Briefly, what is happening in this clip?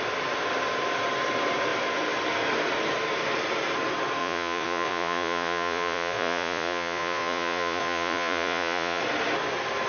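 iRobot Roomba 675 robot vacuum running on carpet: the steady whir of its suction fan and brushes.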